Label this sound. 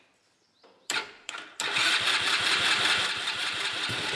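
ATV engine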